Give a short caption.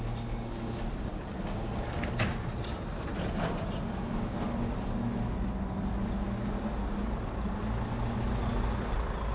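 Street noise while cycling: a steady low wind rumble on the camera microphone and the wavering low hum of motor traffic.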